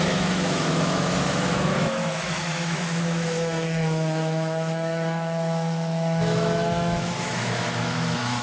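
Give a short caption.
Rally car engines running hard on a wet road as cars pass one after another, the engine note shifting in steps with gear changes. Under them runs a steady hiss of tyres on the wet road and rain.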